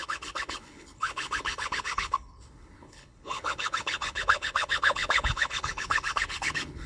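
An old round chainsaw file rasping back and forth in a groove in the wooden handle of a hiking stick, in quick short strokes with a pause of about a second midway. It is rounding out a saw cut into a twisted hand-grip channel.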